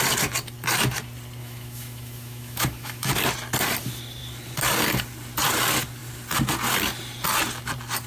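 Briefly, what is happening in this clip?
Metal doffing pick scraped along the fine wire carding cloth of a hand-crank drum carder, lifting a blended batt of targhee wool and Angelina sparkle off the drum.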